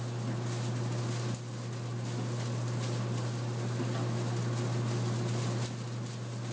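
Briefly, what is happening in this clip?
Machine with a rotating drum of fingers or tines running steadily at speed: a constant motor hum under a dense rushing noise.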